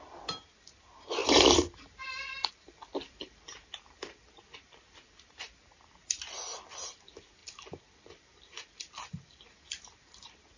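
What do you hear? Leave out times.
Close-miked eating of thukpa noodle soup: chewing and slurps of broth from a spoon, with small clicks of a steel spoon against a steel bowl.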